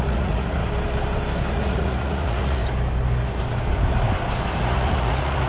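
Semi truck's diesel engine running low and steady as the tractor-trailer backs slowly.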